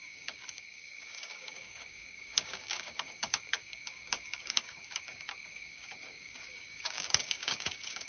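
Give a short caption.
Crickets chirring steadily.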